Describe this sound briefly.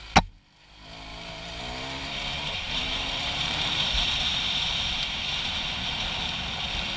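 Honda CRF250 dirt bike's single-cylinder four-stroke engine with an HGS aftermarket exhaust, running under way and revving up and down with the throttle, with wind and gravel noise on the helmet camera.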